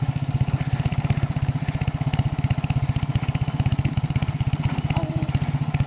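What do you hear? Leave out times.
Homebuilt tractor's engine with a single exhaust, heard close to the pipe.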